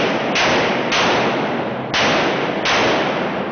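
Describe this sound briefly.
Handgun shots fired in quick strings of several shots each, about twenty in all.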